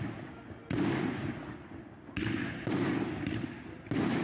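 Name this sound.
fireworks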